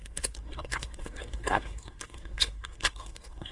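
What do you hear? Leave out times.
Close-miked mouth sounds of a person eating fried kwetiau (flat rice noodles) with seafood: chewing with many irregular wet clicks and smacks.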